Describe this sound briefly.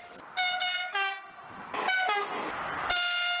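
French SNCF train horns sounding many times in quick succession, short toots and longer held blasts, clip after clip from different trains with abrupt changes between them.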